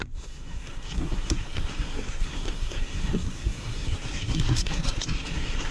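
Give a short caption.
Mountain bike ridden down a rocky trail: wind buffeting the camera microphone, tyres crunching over rock and gravel, and many sharp rattles and knocks from the bike over bumps.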